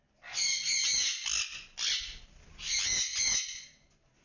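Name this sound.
parrot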